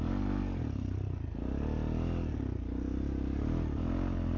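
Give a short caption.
ATV engine running while being ridden, its pitch rising and falling as the throttle is opened and eased off.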